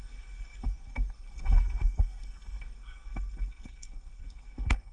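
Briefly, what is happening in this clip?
Wind rumbling on a GoPro's microphone during a zip line ride, with scattered clicks and knocks from the trolley and harness gear.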